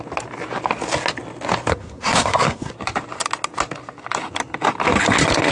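A die-cast toy car's blister packaging, clear plastic on a card backing, being pried open by hand: a run of crinkling, crackling and tearing, with two longer tearing rustles about two and four and a half seconds in.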